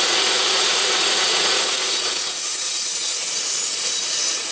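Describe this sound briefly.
Portable table saw starting up and running loud and steady.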